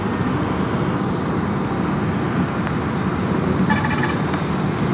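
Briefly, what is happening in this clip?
Town ambience of road traffic and indistinct distant voices.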